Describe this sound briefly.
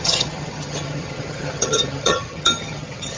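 Metal fork clinking and scraping against a ceramic dish while picking up salad, in irregular sharp clicks, a few louder ones, over a steady low hum.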